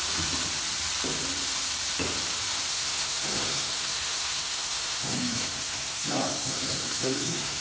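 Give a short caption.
Food frying in oil in a pan on a gas range, a steady sizzling hiss that slowly fades, with a few faint low sounds now and then.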